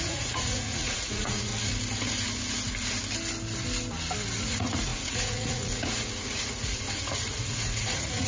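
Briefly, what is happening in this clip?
Fried rice and lettuce sizzling in a nonstick frying pan while a wooden spatula stirs and tosses it, with scraping and light ticks throughout.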